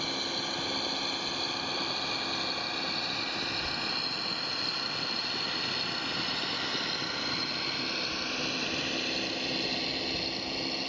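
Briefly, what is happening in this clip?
Radio-controlled model Claas Xereon 5000 tractor driving through snow: a steady whine of its drive motor and gearing, made of several tones that slide up and down as it changes speed.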